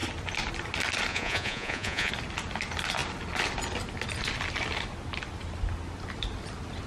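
Glass bangles clicking against one another and their plastic packing rustling as they are handled and unwrapped: soft, irregular clicks, denser in the first half.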